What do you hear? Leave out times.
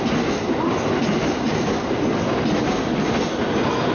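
JR West 223 series electric train running into a station platform, a steady rumble of wheels on rails with clicking over rail joints and points.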